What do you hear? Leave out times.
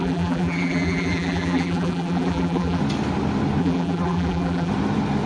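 Steady engine-like drone with a constant low hum, starting abruptly and holding level.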